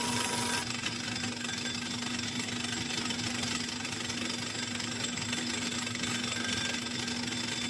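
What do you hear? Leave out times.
Metal lathe running while a knurling tool presses a knurl into a spinning steel pin, a steady machine sound with a low hum.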